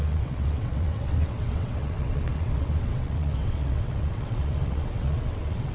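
Steady low rumble in the cabin of a 2021 GMC Yukon XL, with a single faint click about two seconds in.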